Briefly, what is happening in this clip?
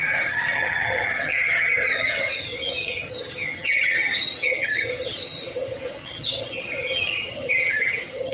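Dawn chorus of many small birds, with quick, separate high chirps and tweets overlapping throughout. A faint steady hum runs underneath.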